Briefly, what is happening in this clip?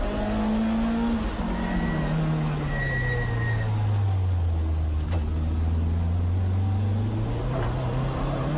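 Lancia Delta HF Integrale's turbocharged four-cylinder engine heard from inside the cabin under racing load, its pitch climbing.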